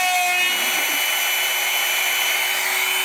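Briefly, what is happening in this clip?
Bosch Colt palm router on a CNC Mogul machine, spinning a quarter-inch two-flute bit as it mills pockets in bamboo plywood.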